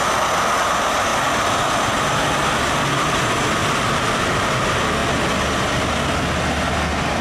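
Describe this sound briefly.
Diesel locomotive passing close by: a loud, steady engine drone together with wheel and rail noise.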